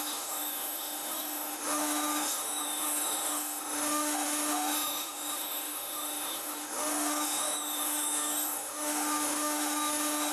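Bench grinder running with a steady hum while a fillet knife's edge is drawn across its grit-coated paper sharpening wheel, giving a hissing rasp with each stroke. There are about six strokes, each lasting half a second to a second and a half, as the edge is ground to raise a burr.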